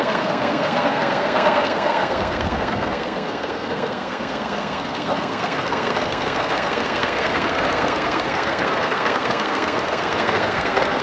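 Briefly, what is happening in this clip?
Accucraft live-steam model of a Pennsylvania T1 locomotive running on garden track: a steady hiss of steam with the rolling of wheels on the rails, growing a little louder and softer as it passes.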